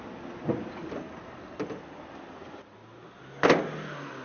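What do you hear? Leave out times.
Cab noise of a 1941 Ford pickup on the move.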